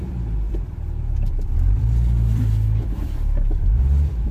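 Four-wheel-drive vehicle's engine pulling in low gear over a rough track, the revs rising about two seconds in and surging again near the end, with a few light knocks from the vehicle.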